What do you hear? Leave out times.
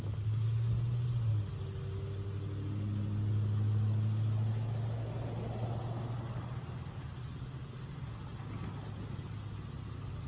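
Road vehicle engines running and passing.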